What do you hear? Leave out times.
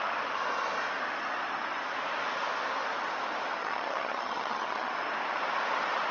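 Road traffic on a wet road after rain.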